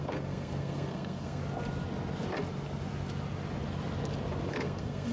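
Boat engine running steadily with a low drone, with three sharp knocks about two seconds apart.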